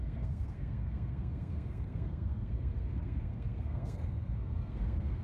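Steady low rumble of a Shinkansen N700 bullet train running at speed, heard from inside the passenger cabin.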